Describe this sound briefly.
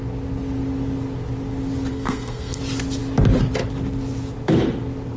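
Plastic spice shakers being handled.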